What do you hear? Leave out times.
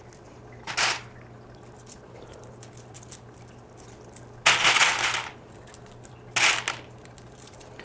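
Expanded clay pebbles rattling and clicking as they are scooped by hand from a plastic basket and dropped around a hydroponic net cup, in four short bursts, the third the longest.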